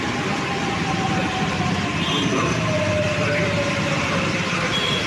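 Metro train pulling into the station behind the platform screen doors, running steadily with a whine that falls slowly in pitch as the train slows.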